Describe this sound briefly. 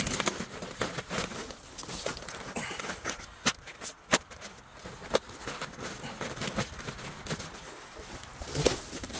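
Rustling and shuffling of paper and plastic as spiral notebooks, folders and a woven plastic bag are handled and shifted, with scattered clicks and light knocks.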